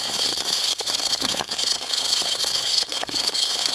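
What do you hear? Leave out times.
Small alcohol-fired Stirling engine running at speed, its flywheel and linkage giving a steady, high-pitched whirring rattle. This is the fastest of the collection's engines.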